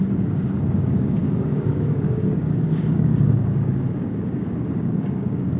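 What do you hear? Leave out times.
Steady low rumble of a car's engine and tyre noise heard from inside the cabin while it creeps along in slow traffic.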